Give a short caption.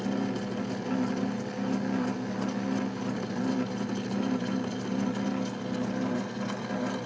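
Metal lathe running steadily, its cutting tool turning down a stack of washers bolted together.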